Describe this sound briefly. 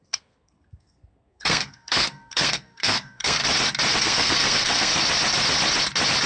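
Tokyo Marui next-generation electric airsoft rifle (an HK416-style high-speed semi-custom) firing: two light clicks.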